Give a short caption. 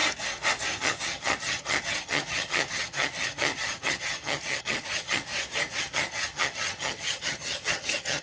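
A Wipro folding hand saw cutting through a wooden block with rapid, even back-and-forth strokes, the teeth rasping through the wood.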